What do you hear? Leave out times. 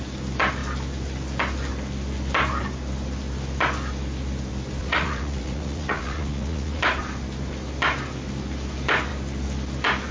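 Kitchen knife slicing zucchini into rounds on a wooden cutting surface.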